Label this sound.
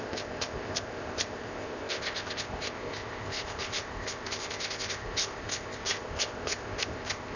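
nail buffer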